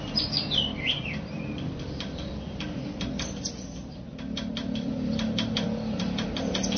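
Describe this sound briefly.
Blue-crowned hanging parrot (serindit) calling.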